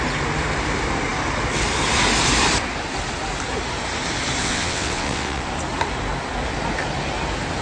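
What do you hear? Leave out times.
Small sea waves washing on a rocky shore, with wind rumbling on the microphone.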